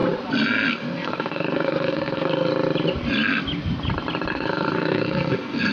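Koala bellowing: short harsh intakes of breath alternating with long, deep, rapidly pulsing grunting exhalations, the cycle repeating about every three seconds.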